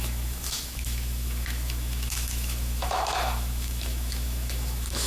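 Light, scattered clicks and taps as small die-cut pieces are poked out of a foil-paper leaf with a pointed piercing tool and the leaf is handled and set down, with one sharper click near the end, over a steady low hum.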